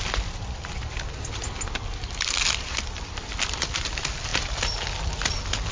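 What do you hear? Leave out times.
Jerusalem artichoke plant being dug up with a garden fork in woodchip-mulched soil. Scattered clicks and crunches of tines and woodchips.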